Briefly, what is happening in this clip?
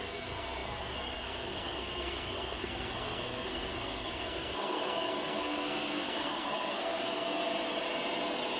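Fuzoto robot vacuum cleaner running, a steady whirring with a few constant tones.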